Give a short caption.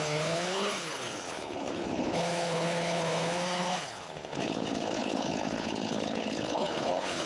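Two-stroke gas chainsaw cutting through a fallen tree trunk at high revs. Its engine pitch dips and climbs back again and again as the chain bites into the wood or the throttle is eased.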